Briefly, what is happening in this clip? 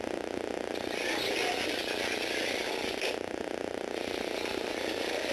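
Small Tomy Aero Spider gearbox motor and Lego Technic gear train of a remote-controlled Lego bicycle running, growing louder and softer in several surges as it drives.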